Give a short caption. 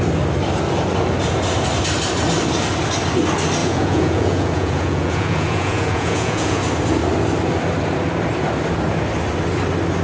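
Freight train of covered hopper cars rolling past close by: a steady rumble and clatter of steel wheels on the rails. A few brief, brighter bursts of higher-pitched wheel noise come through.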